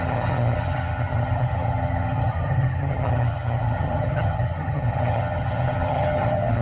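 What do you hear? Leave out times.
Ford Escort Mk2 race car's Cosworth engine running hard on track, heard from inside the stripped cabin, its note rising and falling with the throttle.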